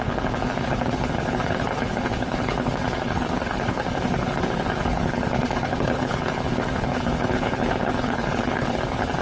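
Steady rain: an even hiss dotted with many fine, quick ticks of drops.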